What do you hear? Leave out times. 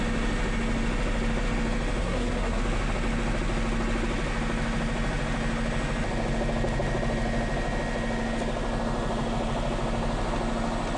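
Steady drone of a news helicopter's engine and rotor heard from on board, with a constant hum over a wash of noise.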